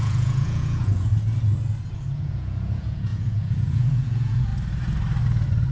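A motor vehicle engine running, a low rumble that holds through and begins to ease off near the end.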